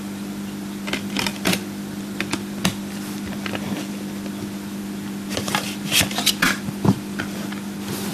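Plastic CD case being handled: scattered clicks and rustles of plastic and paper in small clusters. A sharp click about three-quarters of the way through is the loudest.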